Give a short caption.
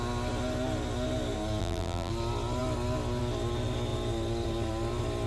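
Chainsaw running and cutting into a bundle of logs held up by a machine's grab, over the steady low running of the machine's engine.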